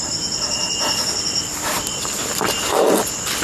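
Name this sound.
crickets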